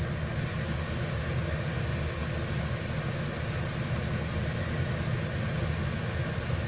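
Steady machine hum with a rushing, even noise and a low rumble underneath, unchanging throughout.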